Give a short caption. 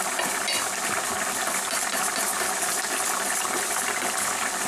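A flour roux being stirred in a metal pan over the heat, with a steady sizzle. The spoon scrapes and clicks against the pan, with a sharper knock now and then.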